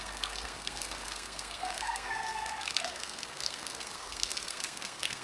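A rooster crows once, a held call of about a second starting about one and a half seconds in, over a steady patter of rain and dripping water.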